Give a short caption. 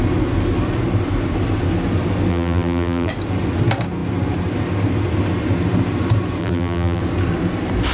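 Leafy greens sizzling as they stir-fry in a wok, with a few brief clicks and scrapes as a spatula tosses them against the pan.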